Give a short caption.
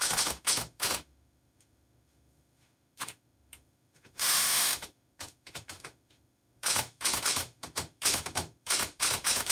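A 1927 Underwood Standard four-bank typewriter being typed on: quick runs of type bars striking the platen, broken by a few pauses.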